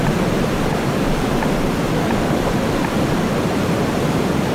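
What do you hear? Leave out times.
Jungle stream rushing steadily over rocks, with a few faint taps of a knife on a wooden cutting board.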